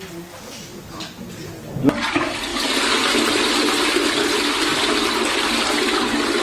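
A toilet flushing: a steady rush of water that starts abruptly about one and a half seconds in after a quiet stretch.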